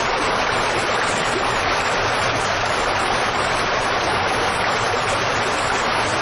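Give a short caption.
Waterfall: falling water rushing steadily as an even hiss, with little deep rumble.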